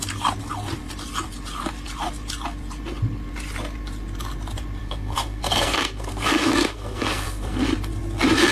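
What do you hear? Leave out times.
Freezer frost being crunched and chewed in the mouth, close to the microphone.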